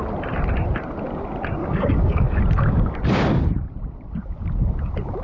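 Shallow seawater sloshing and splashing around people wading and handling a fishing net, with wind buffeting the microphone. A louder rushing splash swells and fades about three seconds in.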